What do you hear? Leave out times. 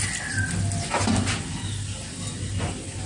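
Steel spatula clicking and scraping against a paratha on a hot coated tawa.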